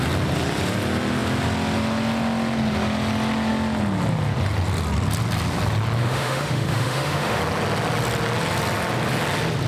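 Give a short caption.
Several demolition derby cars' V8 engines running and revving together, loud and continuous, with engine pitch climbing and falling again and again.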